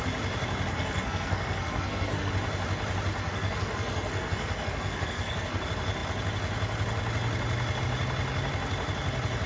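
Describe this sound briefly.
Diesel truck engine idling steadily with a fast, even beat.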